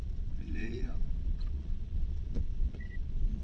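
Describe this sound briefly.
Car cabin rumble from the tyres rolling over a cobblestone road: a steady low drone, with faint voices now and then.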